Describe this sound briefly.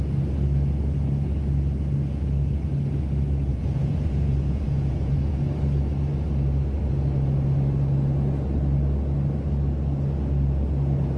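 Cabin drone of an ATR 72-200 turboprop on its landing approach: the twin Pratt & Whitney PW124B engines and their propellers give a loud, deep, steady hum, heard from inside the cabin.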